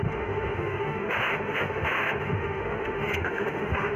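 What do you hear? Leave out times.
Handling noise as a new paper cone is set into a 15-inch speaker's frame.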